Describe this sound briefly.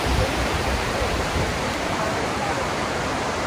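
Steady rushing of water over the rocks and rapids of a shallow mountain river.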